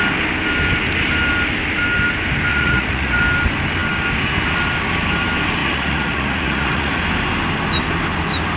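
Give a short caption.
Diesel engines of heavy earthmoving machinery, a crawler bulldozer and a dump truck, running with a steady low rumble.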